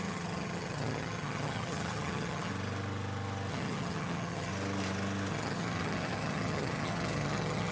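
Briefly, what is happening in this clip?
Gasoline push lawn mower engine running steadily while cutting grass, its note dipping and picking up a little as it works through the lawn.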